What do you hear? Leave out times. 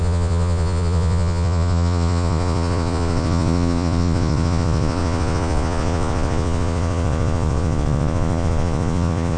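Light helicopter's engine and rotor heard from inside the cabin.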